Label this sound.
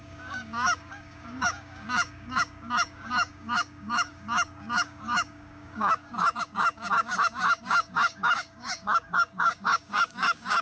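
goose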